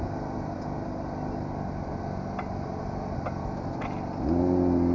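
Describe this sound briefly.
An engine running steadily at idle.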